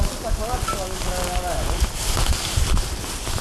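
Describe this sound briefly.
Mountain bikes being pushed on foot through dry leaf litter: crunching footsteps and tyres in the leaves.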